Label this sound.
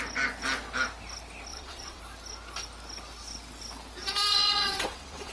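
calf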